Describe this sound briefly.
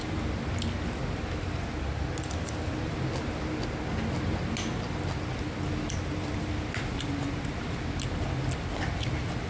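Spatula stirring and scraping fried rice with chicken and vegetables in a nonstick frying pan: scattered clicks and scrapes of the spatula on the pan over a steady hiss.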